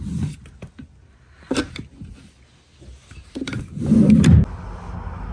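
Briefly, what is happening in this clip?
Plastic drawer sliding open and shut.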